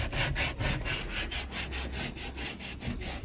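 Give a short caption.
Hand sanding.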